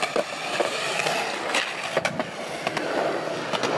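Skateboard wheels rolling over concrete, with a string of sharp clacks and knocks scattered through; the rolling grows louder near the end.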